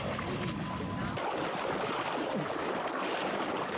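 Shallow seawater splashing and sloshing around the legs of someone wading through it, the splashing growing denser about a second in.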